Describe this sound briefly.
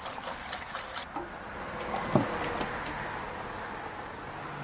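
Gas-pump nozzle filling a boat's fuel tank.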